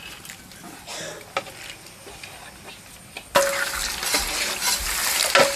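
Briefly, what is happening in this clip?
Yellow peas frying in oil in an iron kadai with a faint sizzle. A metal slotted skimmer clinks and knocks against the iron and aluminium pots, some strikes ringing briefly, as the fried peas are scooped out.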